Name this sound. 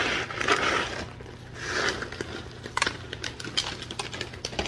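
plastic bag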